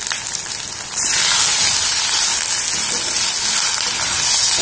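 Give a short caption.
Pepper chicken masala sizzling in a clay pot while a wooden spatula stirs it, with faint scrapes of the spatula.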